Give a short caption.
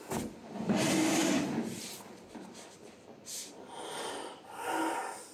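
Soft rubbing and scuffing as socked feet and cotton trouser legs shift against a wooden floor and chair. It comes as a few separate swells.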